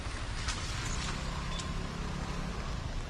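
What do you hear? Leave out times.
Wet city street in the rain: a steady hiss of rain and tyres on the wet road.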